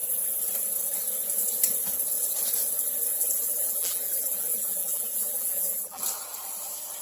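Kitchen faucet running steadily into a metal sink while raw turkey giblets are rinsed under the stream. The sound of the splashing changes and drops a little about six seconds in.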